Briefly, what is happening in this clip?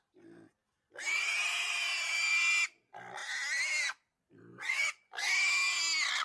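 Domestic pig calling.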